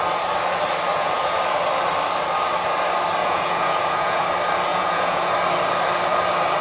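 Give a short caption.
Electric hair dryers blowing steadily, with a fixed whine in the airflow.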